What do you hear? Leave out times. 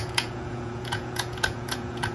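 Hunter Westminster ceiling fan motor running with a steady low hum; the fan has a bad capacitor.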